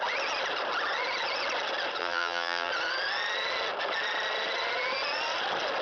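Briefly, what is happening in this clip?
LaTrax Teton RC truck's electric motor and gears whining loud and close, heard from a camera on the truck, the pitch sweeping up and down with the throttle as it drives.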